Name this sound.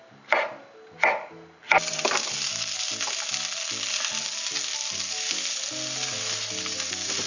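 knife chopping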